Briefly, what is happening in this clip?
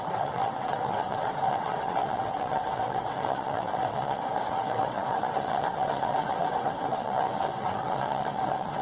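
A steady mechanical hum from a running motor, with a strong mid-pitched tone.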